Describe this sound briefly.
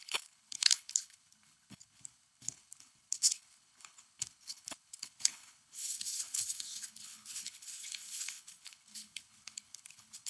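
Origami paper being folded and creased by hand: faint, intermittent crinkling and crackling as the flaps are pressed flat, in several short clusters with quieter pauses between.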